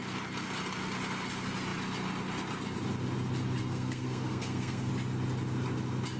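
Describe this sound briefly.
Wood chipper's engine running steadily.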